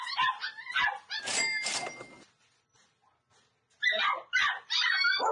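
Dogs barking and yipping in short, quick calls, with a short noise about one and a half seconds in, then dead silence for about a second and a half before the yapping resumes.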